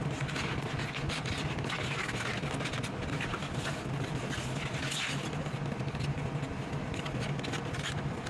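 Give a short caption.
Paper pages, photocards and glossy holographic sleeves of a photobook set rustling, scraping and clicking as they are handled, over a steady low hum.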